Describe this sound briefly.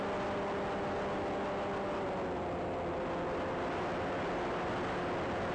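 Onboard audio from an FPV RC plane: a loud rush of wind noise and static over the whine of the electric motor and propeller.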